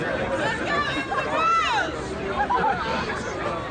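Audience chatter: many people talking at once, with one voice calling out about halfway through.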